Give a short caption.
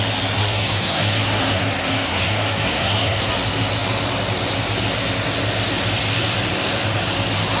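Turboprop airliner engines running steadily on the ground: a loud, even propeller drone with hiss above it, holding without a clear rise or fall.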